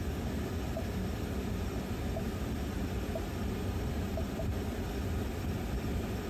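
Steady low rumble inside the cab of a vehicle whose 3.5 EcoBoost twin-turbo V6 is running, with the climate fans set on high. A few faint short beeps sound about a second apart as the touchscreen climate controls are pressed.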